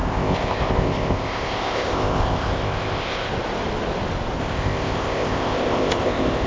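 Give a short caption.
Surf washing over a rocky reef shoreline, with wind buffeting the microphone: a steady, loud rushing noise heaviest in the low end.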